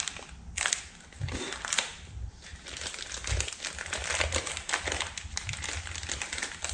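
Crinkling plastic packaging being handled and opened, with scattered small clicks and rustles: the bag holding a 2-inch plastic insulating bushing.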